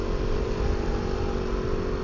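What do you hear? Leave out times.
Motorcycle engine running at a steady cruising speed, with wind and road rumble.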